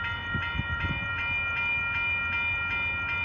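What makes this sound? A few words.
crossing bell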